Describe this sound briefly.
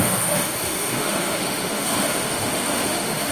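Canister vacuum cleaner running steadily, its hose nozzle being drawn through a dog's thick coat: a constant motor whine with a high, thin tone over the rush of suction.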